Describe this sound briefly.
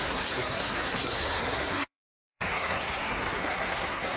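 A stream rushing steadily over rocks.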